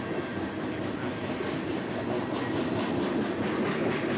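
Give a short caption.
Freight train's open-top hopper cars rolling past close by: a steady rumble of steel wheels on rail with a regular clickety-clack as the wheels cross the rail joints.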